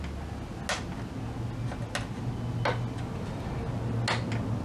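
Sharp clicks of a vacuum-tube tester's rotary knobs and lever switches being set for a filament continuity test, about four separate clicks a second or so apart, the loudest near the end, over a faint low hum.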